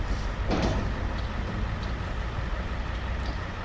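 Steady low rumble of outdoor background noise, with a short clatter about three-quarters of a second in.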